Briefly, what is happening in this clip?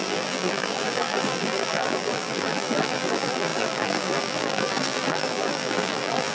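Steady rumbling clatter broken by many irregular knocks and thuds.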